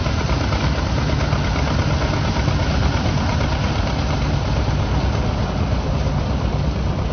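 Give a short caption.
Vintage farm tractor engines running steadily while pulling and powering corn pickers in the field.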